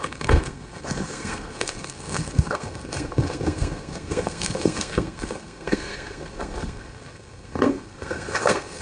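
Cardboard box being cut and opened by hand: scraping, crinkling and tearing of cardboard and tape, with a sharp click under half a second in and two louder knocks about seven and a half and eight and a half seconds in.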